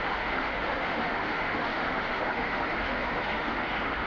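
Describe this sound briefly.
Audience applauding, a steady, dense clapping.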